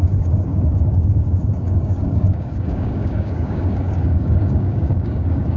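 Steady low road and engine noise heard from inside a moving car.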